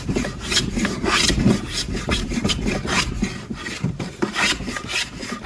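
Hand plane shaving the edge of a wooden casement sash in short, quick strokes, about three a second. The sash is being trimmed where it still sticks in its opening.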